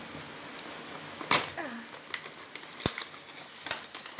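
A cardboard toy box with a clear plastic window being opened by hand: irregular crinkling and rustling of the packaging, with a loud burst of rustling about one and a half seconds in and a single sharp click about three seconds in.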